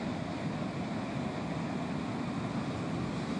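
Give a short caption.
Ocean surf from large breaking waves, with foam washing up a sandy beach: a continuous rush of water noise.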